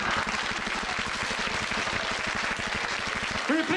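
Studio audience applauding and laughing at a punchline, dense clapping throughout, with a man's voice coming in near the end.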